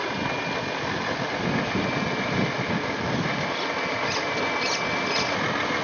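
Articulated truck's diesel engine running with a low, uneven rumble as the truck reverses slowly. A steady high whine runs over it, and a few short hisses come about four to five seconds in.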